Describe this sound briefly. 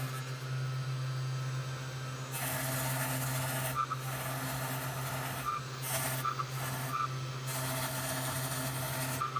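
MPCNC router machine engraving polystyrene foam: a steady low motor hum runs under a scraping, hissing cutting noise that comes and goes irregularly as the tool head moves and the bit works the foam.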